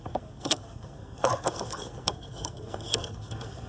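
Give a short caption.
Screwdriver and fingers prying at a brake light switch's plastic cap and wiring under a car's dashboard.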